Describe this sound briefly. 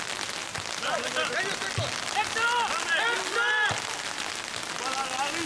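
Steady hiss of rain falling.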